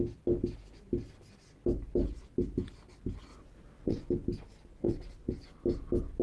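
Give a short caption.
Marker pen writing on a whiteboard.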